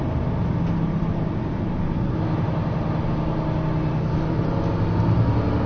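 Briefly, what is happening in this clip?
Mercedes-Benz Citaro C2 city bus engine running.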